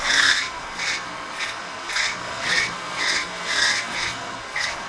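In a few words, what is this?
slipper on pedal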